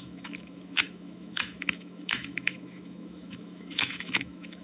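Crunchy fishbowl-bead slime being pressed and squeezed by hand in its plastic container, giving sharp crackling pops about six times at irregular intervals.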